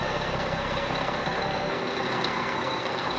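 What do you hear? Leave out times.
Volvo D12 inline-six turbo diesel idling steadily, warming up after a cold start, with a faint steady high whine over the engine's running.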